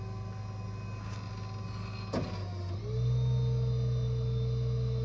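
Rollback tow truck running with a steady hum, a clunk about two seconds in, then the hum steps up in pitch and gets louder as the truck's hydraulics work the flatbed.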